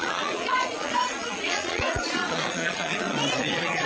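Background chatter of several people's voices, with two short low thumps in quick succession about halfway through.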